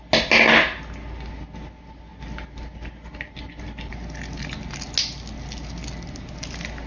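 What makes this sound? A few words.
scissors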